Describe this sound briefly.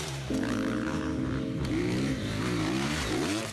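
Motocross dirt bike engine revving up and down as the bike rides the track, its pitch rising and falling several times.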